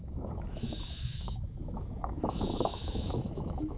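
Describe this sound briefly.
Beluga whales calling underwater: a busy chatter of rapid clicks and squeaks.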